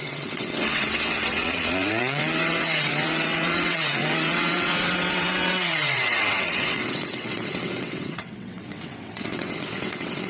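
Maruyama 20 cc two-stroke brush cutter engine, revved up twice by hand at the throttle. Each time it holds high speed for a couple of seconds, then drops back to idle about six and a half seconds in.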